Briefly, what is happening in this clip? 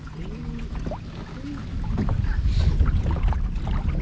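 Small waves lapping and slapping against the side of a canoe in irregular little splashes, over a low rumble of wind on the microphone.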